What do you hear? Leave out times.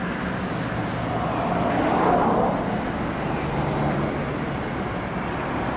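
A vehicle pulling away.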